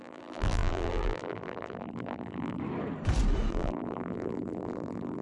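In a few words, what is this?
boom sound effect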